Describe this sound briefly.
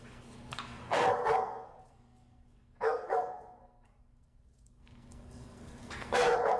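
Dog barking in play.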